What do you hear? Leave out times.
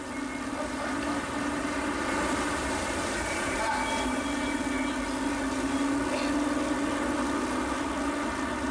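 Air-raid sirens and vehicle horns sounding together in one long, steady, slightly wavering tone: the signal for the nationwide three minutes of silence in mourning for the earthquake dead.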